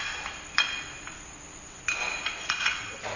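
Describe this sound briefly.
Small metal parts clinking and tapping as a pendant lamp's black metal ceiling canopy is handled and its cord adjusted: a scatter of short clicks, a few with a brief metallic ring.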